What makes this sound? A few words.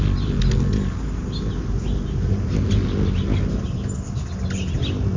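hummingbird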